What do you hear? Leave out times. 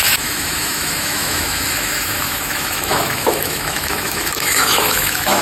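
Food frying and sizzling in a wok on a gas burner, with a steel spatula stirring it and a few sharp scrapes against the pan.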